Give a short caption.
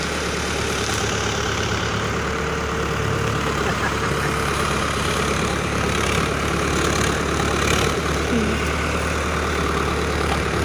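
Iseki 7020A tractor's diesel engine running steadily while it pulls a disc plow through the soil, growing a little louder as it goes, with a few sharp knocks from the disc gangs.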